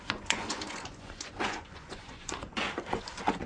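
A sharp blade slicing around the inner edge of a Sundown Audio NS.v4 18-inch subwoofer's surround: irregular scraping with many short, sharp clicks as the cut works around the cone.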